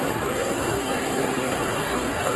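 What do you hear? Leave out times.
Optimus Polaris liquid-fuel stove burner running at full flame under a Coleman far-infrared heater attachment: a steady, even rushing roar.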